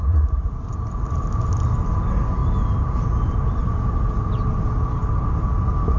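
Low, steady rumble of wind and movement on an action camera's microphone, over a steady high whine from the greyhound track's mechanical lure running along its rail.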